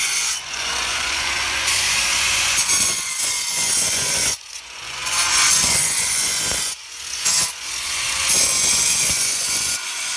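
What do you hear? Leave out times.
Ryobi angle grinder cutting V-grooves into a granite stone in a series of short passes. The rough grinding breaks off briefly again and again as the disc is lifted and set back, and the motor's whine rises each time it comes off the stone.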